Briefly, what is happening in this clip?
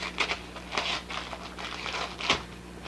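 A dog rooting through torn, crumpled wrapping paper, the paper crinkling and rustling in irregular short bursts.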